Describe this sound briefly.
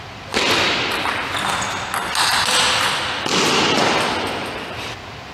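Table tennis ball clicking off paddles and the table, a handful of sharp strikes spaced unevenly, each echoing in a large hall.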